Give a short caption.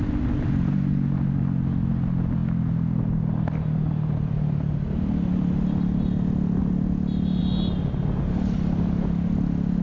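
Yamaha Taurus underbone motorcycle's single-cylinder four-stroke engine running at a steady cruising speed.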